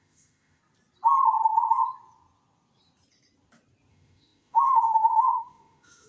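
Zebra dove (perkutut) cooing: two calls about three and a half seconds apart, each about a second long, opening with a few quick notes that run into a rolling trill.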